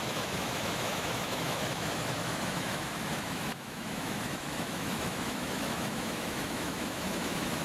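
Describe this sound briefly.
Tall waterfall plunging over a rock cliff, a loud, steady rush of falling water heard close up from just beside and behind the curtain of water.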